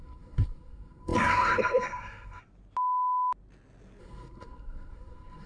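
A short, loud vocal outburst, then a half-second bleep at a single pitch of about 1 kHz edited into the soundtrack, with all other sound cut out while it plays. A dull thump comes just before the outburst.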